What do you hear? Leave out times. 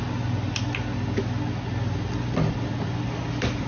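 A few short, sharp knocks and clicks.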